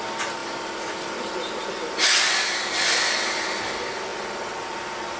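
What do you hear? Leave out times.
Enoshima Electric Railway 500-series electric train heard from the cab. Electrical equipment hums steadily in two held tones.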